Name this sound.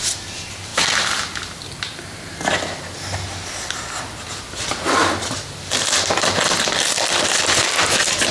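paper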